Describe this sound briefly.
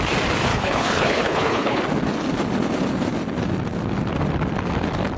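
Storm-force wind blowing hard across the camera's microphone: a loud, steady rumbling noise that doesn't let up.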